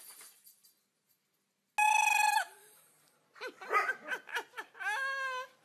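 High-pitched shrieks and yelps from a woman and a dog at rough play: a sudden loud shriek about two seconds in, then a run of short calls and a held, slightly rising call.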